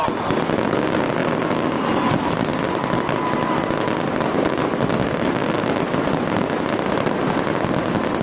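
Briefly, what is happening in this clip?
Fireworks going off in a dense, unbroken barrage of crackling pops and bangs from spark fountains and bursting aerial shells.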